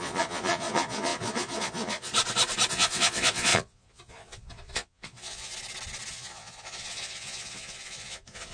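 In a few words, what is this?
hand saw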